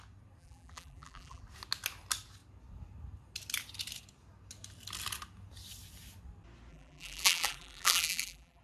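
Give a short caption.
Irregular plastic clicks and clacks of a Hot Wheels Trick Tracks dinosaur-skull trap and a die-cast toy car being handled and set into the jaws.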